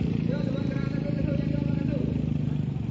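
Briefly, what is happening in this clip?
Motorcycle engines running as motorbikes ride slowly past in a crowd, with a steady hum underneath.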